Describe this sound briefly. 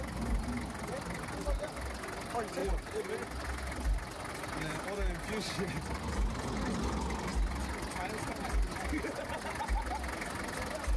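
Bus engine idling close by with its hood up, a steady dense running noise with irregular low thuds, and people talking faintly over it.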